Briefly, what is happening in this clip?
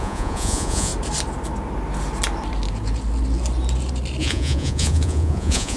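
Paper masking tape being wrapped and pressed onto a steel knife blade: crinkling and rubbing of the tape with scattered small clicks and ticks, over a steady low rumble.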